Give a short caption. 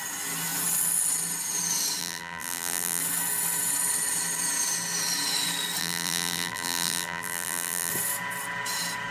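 Wood lathe running while a hand-held gouge cuts into a spinning redwood blank: a steady scraping rasp over the machine's hum.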